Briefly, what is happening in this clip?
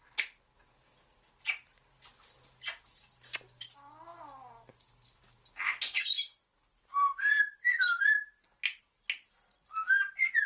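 Timneh African grey parrot making a few sharp clicks and a harsh burst.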